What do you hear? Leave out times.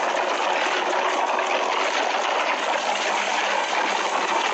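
Steady rush of wind and road noise from a motorcycle moving at highway speed, with a faint low engine hum underneath.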